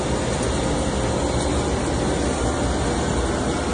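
Running rooftop air-conditioning equipment: a steady machine noise, a low hum under an even rush of moving air, with a faint steady whine.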